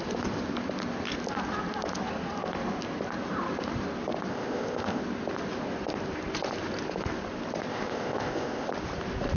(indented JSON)
{
  "title": "Barfüßerstraße, Göttingen, Germany - Sound of footfalls",
  "date": "2020-08-30 15:15:00",
  "description": "Recorder: SONY IC recorder ICD-PX333\nfootfalls, laughter, wind blowing leaves, etc.",
  "latitude": "51.53",
  "longitude": "9.94",
  "altitude": "156",
  "timezone": "Europe/Berlin"
}